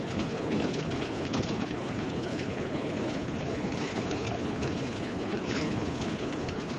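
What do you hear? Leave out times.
R179 subway car running between stations, heard from inside the car: a steady rumble of wheels on rail, with occasional faint clicks.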